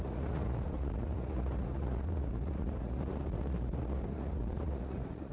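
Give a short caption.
Wind buffeting the microphone of a wing-mirror-mounted action camera on a moving Suzuki Burgman 400 scooter: a loud, low rush that swells and eases with no clear engine note.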